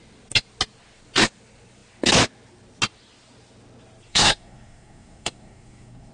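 A handful of faint, separate clicks and short sniffs, irregularly spaced: a small dog's claws on a hardwood floor and the dog sniffing.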